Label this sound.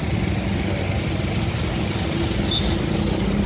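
bus engine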